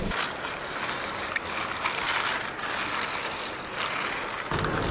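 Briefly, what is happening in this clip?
Light irregular clicking and ratcheting of a toy police car's wheels and gears as it is pushed along gravelly asphalt by hand.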